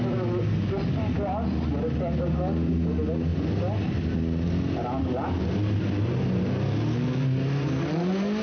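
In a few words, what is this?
race car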